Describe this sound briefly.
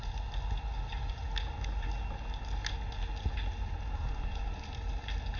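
Underwater ambience picked up through a camera's waterproof housing: a steady crackle of many small, scattered clicks over a low rumble.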